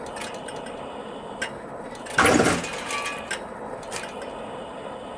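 Steady mechanical running noise of a wood-chip gasifier, with scattered light clicks and one louder clatter lasting about half a second about two seconds in, as the compactor's rod and cone work in the wood-chip bed of the feed tube.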